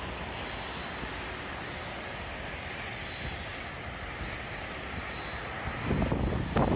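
Airliner on approach, a steady engine rumble that grows louder about five and a half seconds in, with gusts of wind buffeting the phone's microphone.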